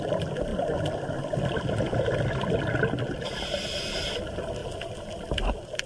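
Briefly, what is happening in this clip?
Scuba regulator breathing heard underwater through a camera housing.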